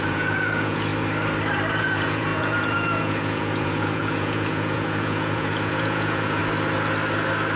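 Water pouring and trickling steadily into an aquarium tank, over a steady low hum.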